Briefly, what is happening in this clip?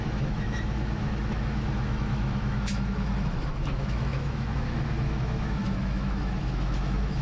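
Ursus 1224 tractor's six-cylinder diesel engine running steadily under way, heard from inside the cab.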